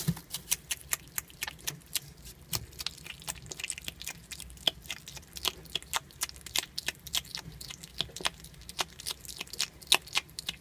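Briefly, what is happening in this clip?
Common tenrec chewing and crunching its food, a steady run of many quick clicks.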